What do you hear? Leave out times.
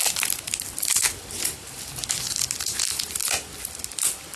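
Plastic packaging and small plastic slime containers crinkling, crackling and tearing as they are handled and opened, in irregular bursts with sharp clicks.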